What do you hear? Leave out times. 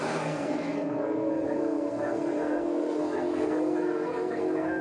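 Loud, steady rumble of drag cars' engines running at idle near the starting line.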